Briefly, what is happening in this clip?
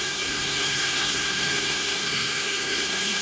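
Mirarobot S60 micro FPV quadcopter (tiny whoop) in flight, its small motors and propellers giving a steady high buzzing whine whose pitch wavers slightly.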